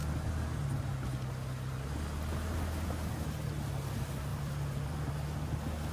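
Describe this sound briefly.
Side-by-side UTV engine running as the vehicle drives through shallow, muddy river water, its pitch stepping up and down with the throttle. Steady water and tyre noise runs underneath.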